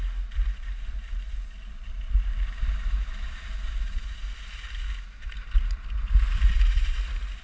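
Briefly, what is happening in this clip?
Wind rumbling on the microphone of a skier moving downhill, with the hiss of skis carving on groomed snow swelling and fading with each turn.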